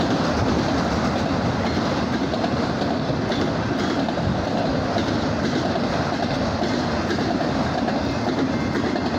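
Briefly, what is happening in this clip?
Freight train of autorack cars rolling past at close range: a steady, loud rumble of steel wheels on the rails.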